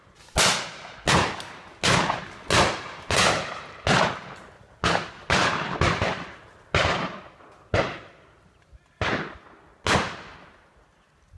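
Shotguns firing at driven partridges: about fifteen sharp shots over eleven seconds, coming in quick succession from several guns, each shot trailing off in a short echo.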